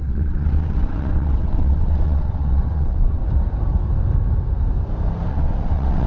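Diesel engine of a Tornado-G rocket launcher's Ural 6x6 truck running as it drives over a muddy field, a loud, steady low rumble. The upper part of the sound cuts off suddenly near the end, leaving a duller, lower rumble.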